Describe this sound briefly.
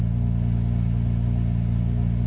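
Lamborghini Murcielago V12 idling steadily shortly after a cold start.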